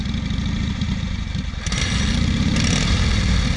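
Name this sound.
motorcycle engine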